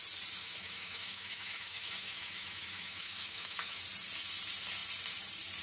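Raw green tomato slices sizzling in hot mustard oil in a wok, a steady high hiss as more slices are dropped in. Two faint clicks come about three and a half and five seconds in.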